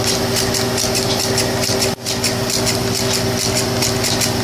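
Homemade single-cylinder solenoid engine running: its iron-nail plunger and crankshaft contact switch make a rapid, even clicking, several clicks a second, over a steady electrical hum.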